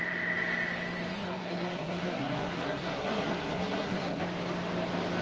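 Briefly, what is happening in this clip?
Metro station platform ambience at a stopped train as its doors open and passengers pour off: a steady hiss of crowd movement and footsteps over a constant low station hum.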